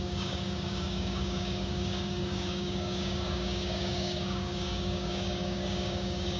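Automatic car wash machinery running, a steady drone with a constant low hum and an even rushing noise over it.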